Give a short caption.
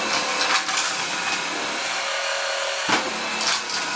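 JML Swivel Sweeper G2 cordless four-brush sweeper switching on and running, its battery motor whining steadily as the brushes spin.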